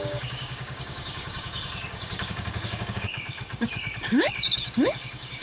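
A vehicle engine running with a steady, rapid low throb that drops away about two and a half seconds in. It is followed by three quick rising sweeps, the loudest near the middle of the run.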